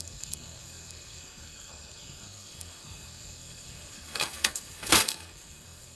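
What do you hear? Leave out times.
Campfire crackling faintly.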